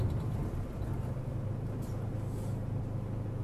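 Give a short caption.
Hankyu Bus KL-JP252NAN (Nissan Diesel JP-series city bus) under way: steady diesel engine hum with a drivetrain whine that rises and falls in pitch.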